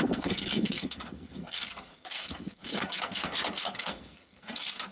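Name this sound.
ratchet wrench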